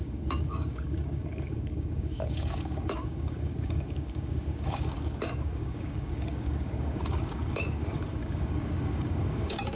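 Hot water poured from a stainless-steel kettle into a cloth brewing filter over a stainless pot, with a few light metal clinks as the kettle and pot are handled, over a steady low background rumble.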